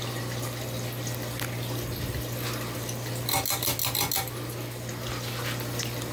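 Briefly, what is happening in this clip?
Crown 52-inch ceiling fan running with a steady low motor hum.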